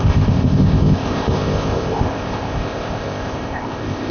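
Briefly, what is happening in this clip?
Ocean surf washing over a rock shelf.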